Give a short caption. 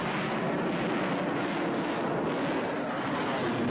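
Loud, continuous jet noise from a pair of Eurofighter Typhoons, each with twin EJ200 turbofans, climbing away after a low-level pass at about 500 knots.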